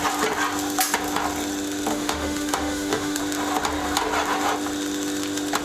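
Boiled octopus tentacles crackling and popping on a hot char-grill, with irregular sharp pops over a steady hum.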